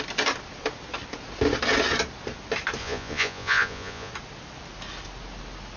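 Irregular clicks, knocks and a short scuffle from a plastic stormtrooper helmet and tools being handled and set down on a workbench. The sounds die away after about four seconds.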